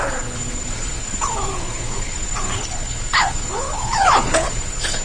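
Two dogs wrestling and calling out: a series of short whining yelps that bend up and down in pitch, with a louder rising-and-falling cry about four seconds in.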